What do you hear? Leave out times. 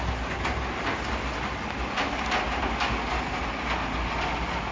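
Steady rain falling, an even hiss with scattered sharper drop ticks striking a hard surface.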